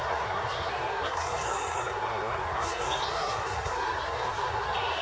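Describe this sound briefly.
Many small songbirds chirping and singing in short, overlapping calls throughout, over a steady background rush and low hum.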